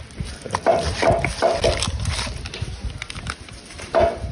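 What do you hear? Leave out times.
Hand kneading chicken pieces in a wet spice marinade in a stainless steel bowl: squelching and repeated knocks and scrapes of the hand and meat against the bowl's side.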